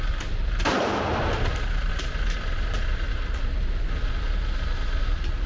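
Two handgun shots fired in an indoor shooting range, about five and a half seconds apart, each followed by a short echo. Fainter sharp cracks come between them over a steady low rumble.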